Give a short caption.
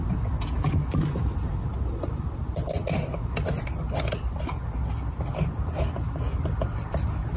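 Small metallic clicks and taps of a screwdriver working the screws on a Rochester Quadrajet carburetor's aluminium air horn.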